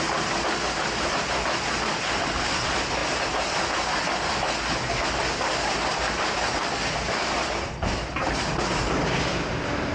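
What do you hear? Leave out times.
Commercial dish-pit pre-rinse spray hose hissing as water blasts silverware in a dish rack, over the steady din of the dish area.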